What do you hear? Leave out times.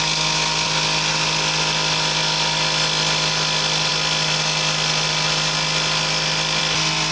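Eggs and vegetables sizzling in a cast iron skillet over a steady low hum.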